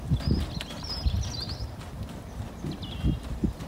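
Hoofbeats of a ridden grey horse on a loose gravel arena surface: dull, uneven thuds as it moves across the ring.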